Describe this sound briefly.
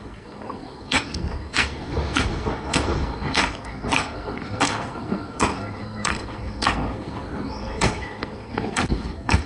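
Hand hoe chopping into dry, clumpy soil.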